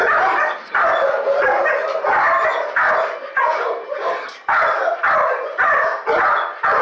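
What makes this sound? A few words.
dog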